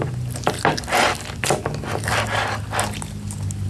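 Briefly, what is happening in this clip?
Pink slime mixed with sprinkles, beads and glitter being stretched, pulled and pressed by hand, making crackling pops and squelches in quick runs.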